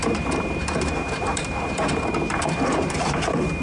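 Irregular light clicks, taps and rustling of plastic as 3D-printer filament is pushed by hand through the feed tube of a Flashforge Finder's plastic spool holder.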